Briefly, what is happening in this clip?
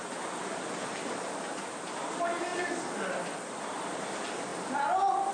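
Indistinct overlapping voices over a steady whirring hiss from air-resistance rowing machine flywheels.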